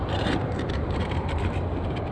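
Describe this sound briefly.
Close handling noise of hands working a LiPo battery pack and its wire leads in an RC truck's battery tray: rustling and scraping with a few sharp clicks, over a steady low hum.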